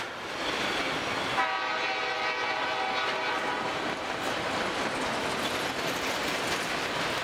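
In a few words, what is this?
freight train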